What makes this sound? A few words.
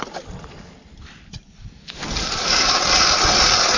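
ice auger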